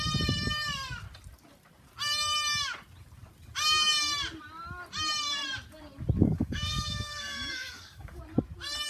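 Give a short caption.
Goats bleating again and again, about seven separate high, wavering bleats from more than one animal.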